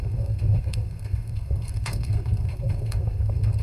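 Crackling fire ambience: sparse sharp pops, about one a second with the strongest about two seconds in, over a steady low rumble.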